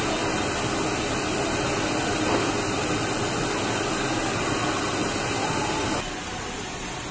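Steady ventilation noise in a restaurant dining room, an even hiss and hum with no distinct events, dropping a little in level about six seconds in.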